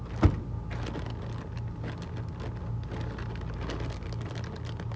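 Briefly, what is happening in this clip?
Clear plastic zip-lock bag crinkling and rustling as hands open it and pull out a pair of slides.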